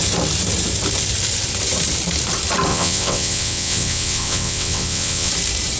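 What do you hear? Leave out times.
Steaks and lobster tails sizzling on a barbecue grill, a steady hiss, with a click or tap now and then from metal tongs handling the food on the grate.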